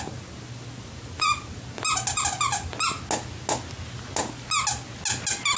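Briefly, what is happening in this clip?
Squeaker inside a stuffed ladybug dog toy squeaking as a Shih Tzu chews it.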